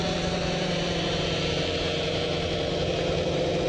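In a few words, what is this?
paramotor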